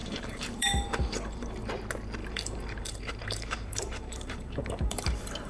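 Close-up chewing and crunching of a Hot Cheetos-crusted fried chicken sandwich dripping with cheese sauce, with one sharper bite about half a second in.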